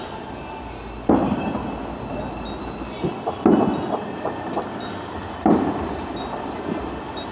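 Celebratory gunshots: three loud single shots about two seconds apart, each trailing off in an echo, with a few fainter distant pops in between.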